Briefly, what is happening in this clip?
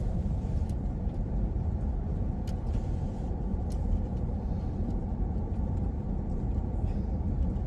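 Steady road and engine noise heard from inside a car cabin with the windows up, while driving along a paved highway: a low, even rumble of tyres and engine.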